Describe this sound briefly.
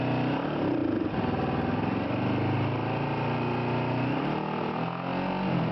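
2009 Kawasaki EN500 Vulcan's parallel-twin engine idling steadily.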